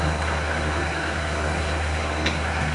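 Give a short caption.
Steady low machine hum with a faint hiss.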